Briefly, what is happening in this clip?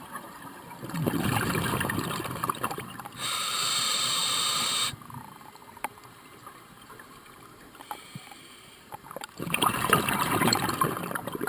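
Scuba diver breathing through a regulator, heard underwater.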